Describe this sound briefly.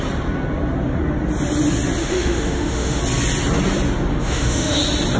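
Two long bursts of hissing.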